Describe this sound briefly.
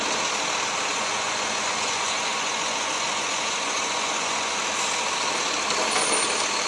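Rear-loading garbage truck's engine running steadily.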